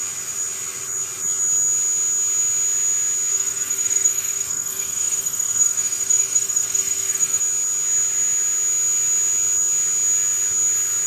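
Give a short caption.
CNC vertical mill's spindle running at speed with a high steady whine and a lower hum while it mills an aluminium plate.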